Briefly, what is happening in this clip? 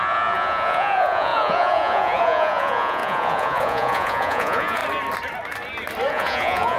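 Grandstand crowd cheering and chattering, many voices overlapping.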